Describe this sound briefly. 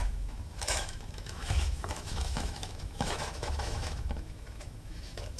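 Handheld metal stapler clicking shut as staples are driven through overlapped paper plate flaps, with the stiff paper plate handled and turned between staples.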